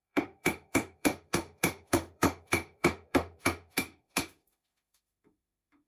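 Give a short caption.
Bench chisel driven by a mallet, chopping out a recess in a hardwood banjo-neck block.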